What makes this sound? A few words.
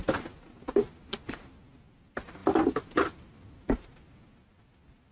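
handling noise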